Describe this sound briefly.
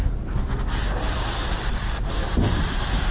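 Cloth chalkboard duster rubbing back and forth over a chalkboard, wiping off chalk.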